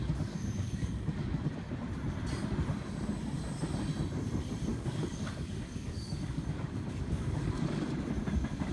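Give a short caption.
A string of empty railroad tank cars rolling past close by: a steady loud rumble and clatter of steel wheels on rail, with brief high wheel squeals now and then.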